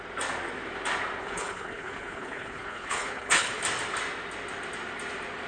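Bandsaw blade sharpening machine's motor running with a steady hum. Over it come several sharp metallic clanks and rattles as the long steel sawmill bandsaw blade is handled and fitted onto the machine, the loudest about three and a half seconds in.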